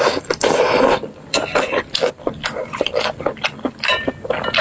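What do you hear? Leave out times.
Close-miked eating of noodles in broth: wet chewing and lip smacks made of many quick clicks, with several longer noisy slurps of noodles.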